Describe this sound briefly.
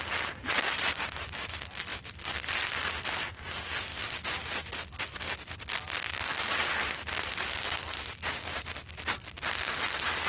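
Microphone handling noise: dense, irregular crackling and rustling as the hand-held recording device is gripped and shifted.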